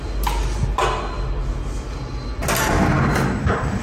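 An apartment-building elevator being used: two short clicks in the first second, from the call button and door, then about a second of noise near the end as the elevator door opens and someone steps into the cab.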